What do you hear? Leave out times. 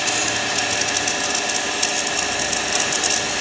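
Stick (arc) welding on steel: the electrode's arc crackling and sizzling steadily.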